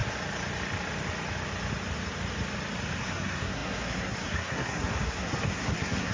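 A steady low engine hum, even throughout, over faint outdoor background noise.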